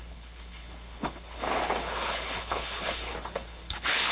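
Soft irregular rustling of objects being handled, then loud rubbing handling noise on the microphone about four seconds in as the camera is moved. A low steady hum runs underneath.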